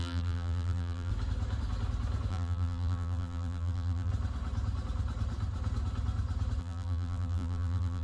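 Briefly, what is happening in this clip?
Modified Honda XR250 Tornado motorcycle's single-cylinder engine idling steadily.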